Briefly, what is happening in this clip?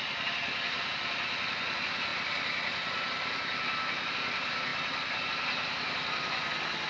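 Large sawmill band saw running steadily while a slab of rain tree wood is fed through the blade and ripped lengthwise. There is a thin, steady whine over the cutting noise.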